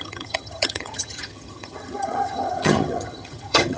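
Liquid pouring from a bottle with a pourer spout onto raw meat in a metal tray, dripping and splashing. About three seconds in come three sharp knocks, the loudest sounds.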